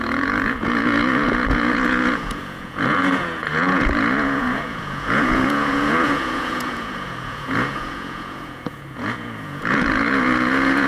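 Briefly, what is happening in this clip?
Motocross dirt bike engine revving and easing off again and again as the bike accelerates and slows, its pitch climbing and dropping with the throttle.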